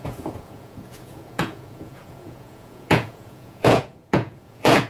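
Sharp blows driving the spindle down out of an 8 mm Wolf Jahn watchmaker's lathe headstock, the spindle just starting to come free of its oily bearings. A light knock comes after about a second and a half, then four sharp strikes in the last two seconds, one of them lighter.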